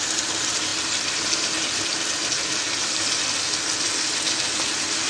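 Clay tagine of lamb and green beans simmering on a gas burner: a steady, even hiss.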